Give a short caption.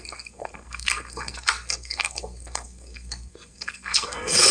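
Close-miked mouth sounds of eating cream tteokbokki: chewy rice cakes and stretchy cheese being bitten and chewed, with irregular wet smacks and clicks throughout.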